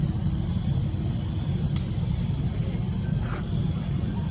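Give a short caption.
Forest ambience: a steady, high insect drone over a low rumble.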